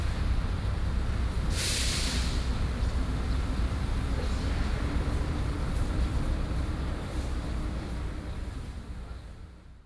Construction site noise, Zoom H4n+ + Soundman OKM II
New Taipei City, Taiwan, 28 June, 15:39